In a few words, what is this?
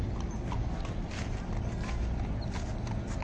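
horse hooves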